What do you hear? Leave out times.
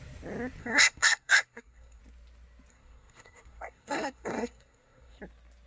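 Young white baekgu (Korean native dog) puppies yelping in short high calls.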